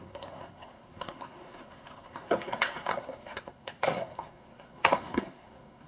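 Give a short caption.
Hands handling a cardboard box and twisting wire through holes in it.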